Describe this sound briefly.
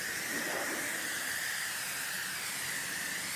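Pressure washer jet hissing as it sprays water onto a car's painted trunk lid, washing off built-up grime.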